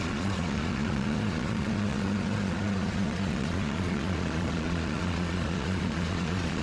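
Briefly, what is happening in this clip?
Farmall 560 tractor's six-cylinder engine running steadily under load, driving a Gehl 400 forage chopper that is cutting and blowing corn stalks.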